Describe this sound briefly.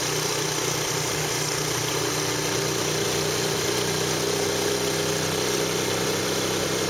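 Small motorbike engines running steadily at riding speed, with rushing wind and road noise on the microphone of the moving bike.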